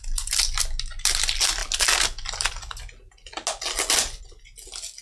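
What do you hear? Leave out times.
Crinkling and tearing of a trading-card pack wrapper as it is ripped open by hand, in several short crackly bursts, with cards rubbing and sliding against each other as they are handled.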